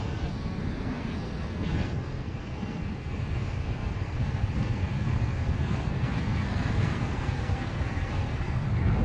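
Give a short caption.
Airflow buffeting the microphone of a camera carried by a paraglider in flight: a steady low rumble of wind noise that swells and eases in gusts.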